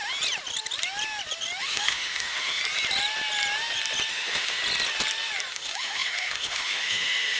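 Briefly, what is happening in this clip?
In-car dashcam sound of a drive played back at sixteen times speed: the engine and road noise are pushed up into high whines and chirps that glide up and down, over a steady hum-like tone, with scattered sharp clicks.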